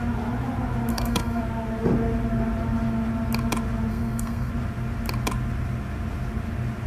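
Computer mouse clicks, about eight sharp clicks, several in quick pairs, over a steady low hum.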